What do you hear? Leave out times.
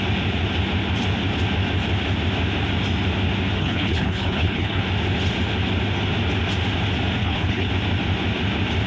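GE diesel-electric locomotive idling while stopped at a station platform, its engine giving a steady low drone.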